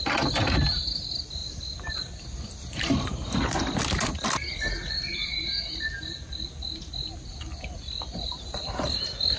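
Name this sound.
insect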